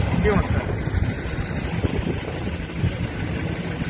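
A pickup truck driving past close by, its engine and tyres heard as a low, steady rumble.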